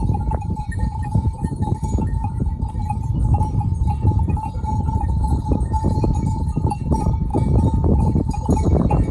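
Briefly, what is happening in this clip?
Flock of sheep grazing, with bells clanking irregularly among them over a steady low rumble.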